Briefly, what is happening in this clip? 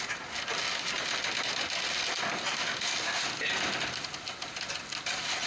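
Chicken wire being bent and pressed by hand against foam board.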